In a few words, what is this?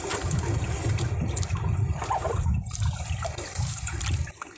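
fishing net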